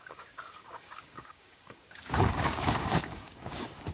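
Peeled bamboo shoots being handled and gathered off a pile: light knocks and scuffs, then a louder, rough burst of rustling and knocking a little over two seconds in that lasts about a second.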